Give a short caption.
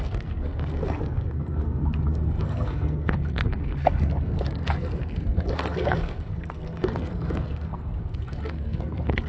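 Sea waves lapping and splashing around a camera held at the water surface, over a steady low hum.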